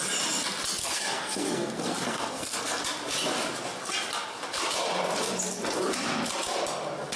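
Airsoft gunfire: scattered sharp clicks and snaps, some in quick runs, mixed with rustling.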